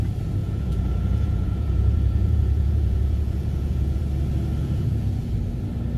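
Loaded tractor-trailer's diesel engine and road noise heard from inside the cab while driving at road speed: a steady low drone with faint steady tones above it.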